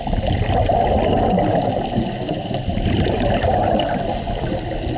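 Muffled underwater noise of a scuba diver breathing through a regulator, the exhaled bubbles gurgling. It swells about half a second in and again around three seconds in.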